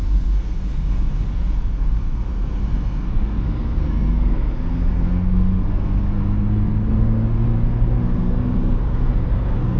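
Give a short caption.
Cabin sound of a BMW E46 320d on the move: its four-cylinder diesel running under way over heavy tyre and road rumble.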